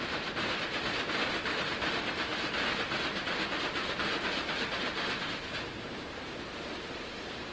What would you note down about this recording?
industry - recording in a factory for steel production- company Schmees - hier abrütteln der formummantelung, soundmap nrw/ sound in public spaces - in & outdoor nearfield recordings